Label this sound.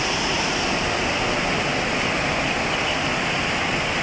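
floodwater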